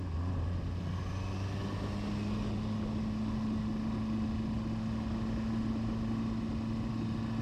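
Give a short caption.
Car engine droning steadily while driving, with road and tyre noise.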